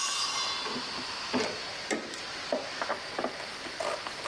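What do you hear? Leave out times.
Scattered short plastic clicks and knocks from a new front wheel-arch liner being worked into place, with a hand screwdriver catching the first self-tapping screw into it. A steady hiss underlies them throughout.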